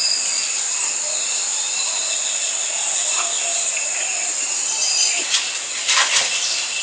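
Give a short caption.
A steady high-pitched chorus of insects.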